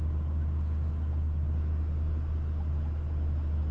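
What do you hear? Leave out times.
Steady low engine and road drone of a truck being driven, heard from inside the cab.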